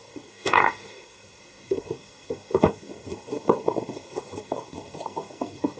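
Small metallic clicks and ticks of a screw being fitted and turned with a screwdriver into the steel case of a mortise lock, with one sharper click about half a second in and light irregular taps after that.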